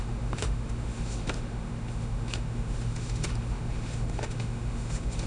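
Trading cards being flicked through one at a time in the hand: a faint click about once a second, over a steady low hum.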